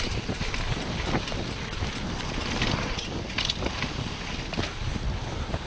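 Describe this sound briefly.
Wind rushing over a chest-mounted action camera's microphone during a fast mountain bike descent, as a low steady rumble, with the tyres running over packed dirt and frequent short clicks and rattles from the Trek Slash full-suspension bike jolting over bumps.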